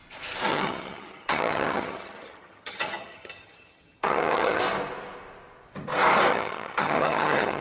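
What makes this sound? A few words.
ash rake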